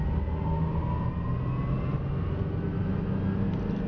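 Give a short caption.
Inside the cabin of a 2005 Honda Element 4x4 accelerating, with its four-cylinder engine running under load and a steady low rumble.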